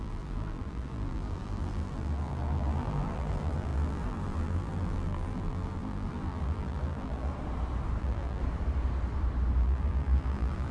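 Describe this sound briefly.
Road traffic on a city street.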